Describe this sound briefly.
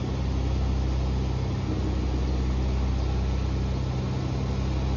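Steady, unbroken drone of aircraft engines heard from on board in flight.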